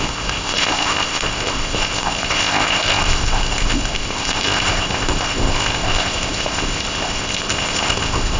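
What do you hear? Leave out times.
Small waves lapping and splashing against the hull of a pedal fishing kayak, in uneven washes.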